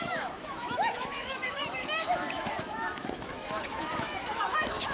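Several voices calling out and chattering across an outdoor netball court, none of it clear words, with short sharp footfalls and scuffs of players running on the hard court surface.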